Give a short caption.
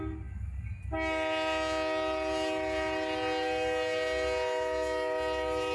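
Horn of an EMD GP40M-2 diesel locomotive sounding for a grade crossing.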